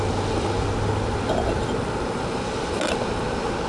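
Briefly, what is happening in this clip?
Clay bricks being set down and shifted against one another: a few scattered hard clinks and knocks.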